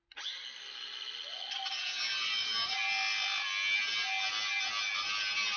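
Cordless angle grinder spinning up under half a second in and cutting into a metal plate held in a vise, a steady grinding that gets harsher about one and a half seconds in as the disc bites into the metal.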